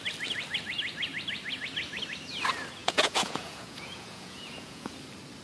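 A bird singing a rapid trill of short falling notes, about seven a second, for nearly three seconds. A couple of sharp knocks follow about three seconds in.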